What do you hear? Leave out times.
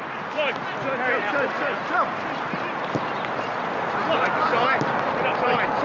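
Distant, unintelligible shouts and calls from footballers across the pitch, over a steady background hiss of outdoor noise.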